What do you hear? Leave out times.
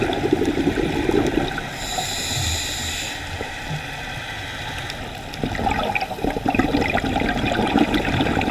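A scuba diver breathing through a regulator, heard underwater.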